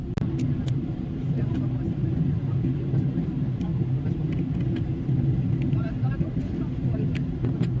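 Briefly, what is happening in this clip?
Airliner cabin noise in flight.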